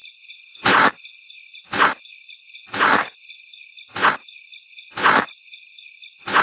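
Six footsteps of shoes on an asphalt street, about one a second, growing fainter as the walker moves away, over a steady high chirping of crickets.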